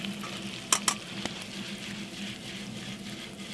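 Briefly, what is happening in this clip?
Diced pork and onion sizzling as they fry in lard in a pan, stirred now and then, with several sharp clicks of the utensil against the pan.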